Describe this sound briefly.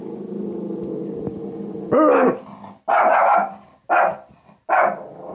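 Shih-tzu growling low and steady at her own reflection in a mirror.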